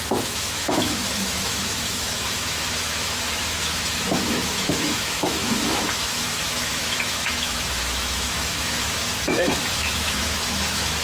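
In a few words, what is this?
knife chopping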